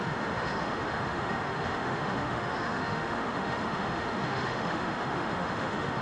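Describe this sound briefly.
Steady, even rushing outdoor noise.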